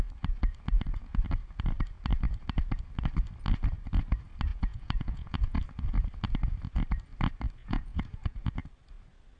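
Dog-harness-mounted GoPro jolted by a running Border Collie's strides: rapid, uneven thumps and clicks of the camera mount and harness, stopping about eight and a half seconds in as the dog halts.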